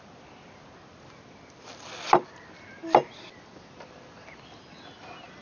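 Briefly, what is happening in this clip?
Chopping: about half a dozen sharp knocks at irregular intervals.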